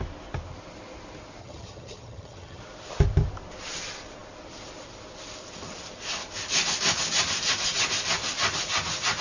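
Kitchen knife sawing back and forth through the tough root ends of a tied bundle of fresh lemongrass on a plastic cutting board, in quick even strokes about three a second, starting about six seconds in. A single thump comes a little over two and a half seconds in.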